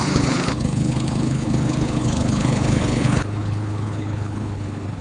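Gas lawn mower engine running steadily as the unmanned mower rolls away, getting quieter in two abrupt steps.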